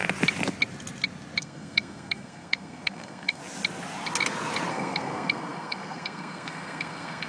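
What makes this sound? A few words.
turn signal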